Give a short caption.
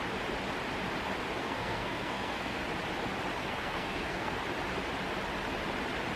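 Water rushing steadily over a rock slab at a small waterfall, an even hiss with no breaks.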